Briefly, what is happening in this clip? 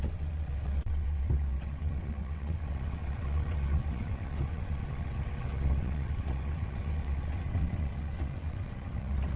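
Agrale-based motorhome's engine running steadily, heard from inside the cab, with tyre noise on a wet gravel road.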